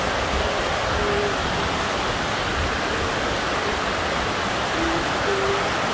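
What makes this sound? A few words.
stream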